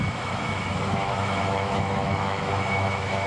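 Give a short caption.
Twin-turbine AgustaWestland AW139 air ambulance helicopter running on the ground with its rotors turning: a loud, steady turbine whine over the beat of the rotors.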